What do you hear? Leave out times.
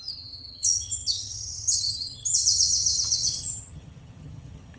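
Songbirds singing.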